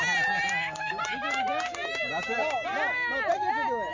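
A small group of adults cheering, whooping and laughing at once, several voices overlapping, with a few sharp taps in the first half.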